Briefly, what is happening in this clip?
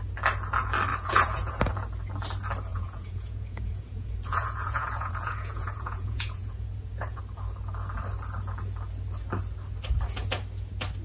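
Cat pawing at a plastic ball-track toy, the ball rattling and rolling around the track in a few short spells, with light clicks between them.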